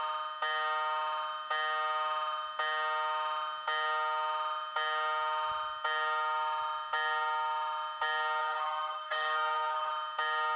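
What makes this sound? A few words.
crossing bell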